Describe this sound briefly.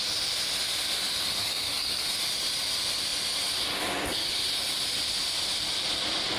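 Tegras Multipro duct-cleaning robot running on compressed air, its pneumatic motor spinning the rotary brush inside a steel duct: a loud, steady hiss.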